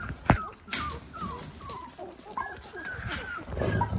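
Young Dalmatian puppies whimpering, a quick string of short high squeaks, one after another. Two sharp knocks come about half a second and a second in, and the noise grows louder near the end.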